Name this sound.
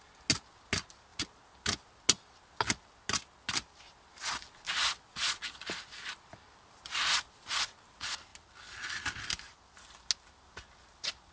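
axe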